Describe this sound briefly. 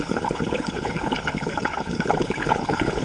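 Scuba diver breathing through a regulator, heard underwater.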